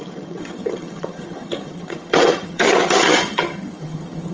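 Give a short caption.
Small metal hardware clinking: the loosened nut and bobbin knocking together in the hands as they come off a motorcycle's rear indicator mount. A few faint ticks.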